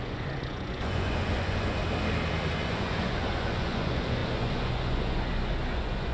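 Water sloshing, then from about a second in the steady low running of a bus engine as the bus ploughs through deep floodwater, with water rushing and splashing around it.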